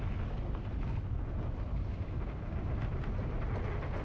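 Riding a mountain bike down a dirt trail: steady wind buffeting on the camera's microphone over the rumble of the tyres on the dirt, with scattered light rattles and clicks from the bike.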